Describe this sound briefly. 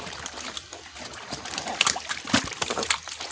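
Live catfish squirming and slapping against each other in a net-lined basin of water as a hand grabs through them, with irregular wet slaps and small splashes.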